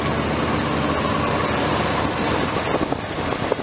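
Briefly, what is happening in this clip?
The 1978 Ford F250's eight-cylinder gas engine idling steadily.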